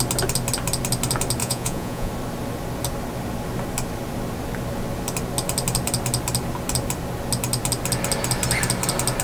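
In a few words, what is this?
computer mouse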